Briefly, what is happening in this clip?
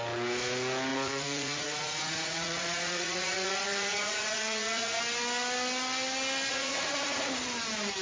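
Supercharged Honda K20 inline-four in an EG Civic hatch making pulls on a chassis dyno.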